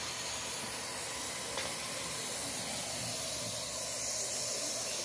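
Steady hiss of a handheld heat gun blowing hot air, with a single light click about one and a half seconds in.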